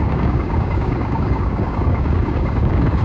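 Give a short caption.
Train running on the rails: a loud, steady rumble and rattle.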